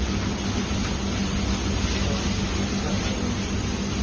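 Steady, even hiss like a fan or blower, with a low constant hum underneath.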